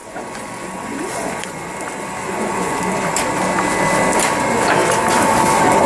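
Automatic rotating mochi-baking machine running, its cast-iron moulds moving around the loop with a steady mechanical sound and a few sharp clicks. The sound swells gradually after a brief dip at the start.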